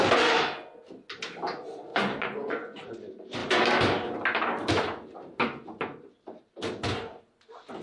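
Table football in fast play: a run of sharp clacks and thuds as the ball is struck by the plastic figures and the rods bang against the table. The loudest knocks come just after the start and again about three and a half seconds in.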